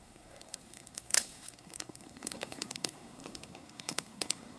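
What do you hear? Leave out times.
Small twig fire crackling, with scattered sharp pops.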